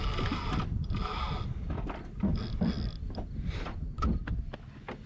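Spinning reel whirring in short bursts while a hooked alligator pulls on the bent rod, with a few sharp knocks in between.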